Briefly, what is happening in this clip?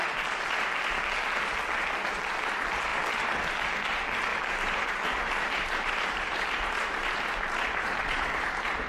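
Audience applauding.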